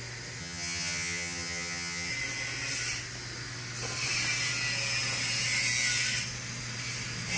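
Machinery in a small room: a steady low hum under a high whirring hiss that starts and stops in stretches of about two seconds.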